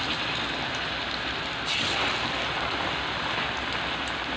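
Bananas frying in hot oil and sugar in a wok: a steady sizzle, briefly louder about two seconds in as another banana goes into the oil.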